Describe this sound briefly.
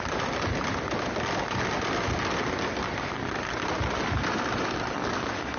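Ground-level firecrackers and fireworks going off in a dense, unbroken barrage of rapid crackling bangs.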